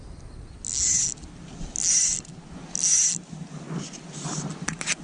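Fly line stripped off a fly reel in three pulls, each a short zipping buzz about half a second long, followed by a few quick light clicks.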